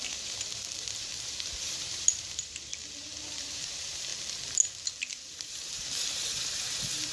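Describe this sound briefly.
Sweetened rice sizzling in a hot steel pot as milk is spooned over it: a steady sizzle with occasional sharp pops.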